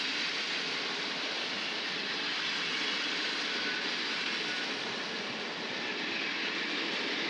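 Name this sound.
passenger train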